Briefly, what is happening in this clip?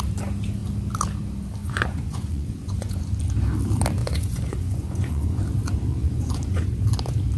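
Goats crunching and chewing carrot pieces taken from a hand: a run of small, crisp crunches.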